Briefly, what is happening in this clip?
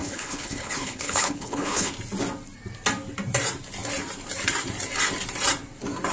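A spoon stirring and scraping semolina through hot sugar syrup in a metal pan, in a run of irregular scrapes and clinks against the pan. This is the stage where the semolina is cooked in the syrup until it thickens, for suji barfi.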